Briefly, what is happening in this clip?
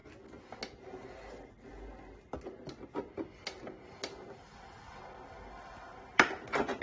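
Scattered sharp clicks and crackles of a thin plastic bottle being handled and pressed while a soldering iron melts holes through it.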